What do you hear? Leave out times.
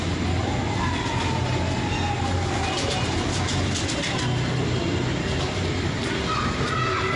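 Domestic pigeons cooing, a low continuous murmur.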